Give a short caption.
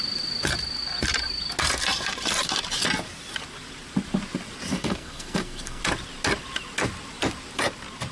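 Sharp knocks of a machete blade chopping and trimming green bamboo poles, coming in irregular runs.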